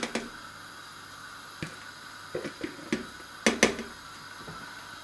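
Sauerkraut being tipped and scraped from a plastic bowl into a stainless steel pot of water: a quick run of small knocks and clatters at the start, a few more about one and a half to two and a half seconds in, and one sharper knock of bowl against pot about three and a half seconds in.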